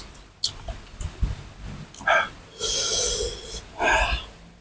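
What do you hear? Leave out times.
Crisp young green mango being bitten and chewed.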